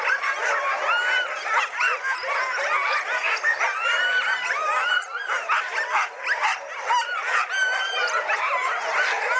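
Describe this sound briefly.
A large pack of excited sled dogs in harness barking and yipping all at once, a continuous, dense chorus of overlapping high calls with no let-up.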